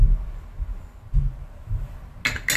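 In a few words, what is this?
dishes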